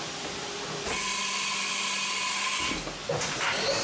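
Spindle of a 2004 Haas VF-2SS vertical machining center running at speed with a steady whine. A loud hiss joins it from about a second in until near three seconds.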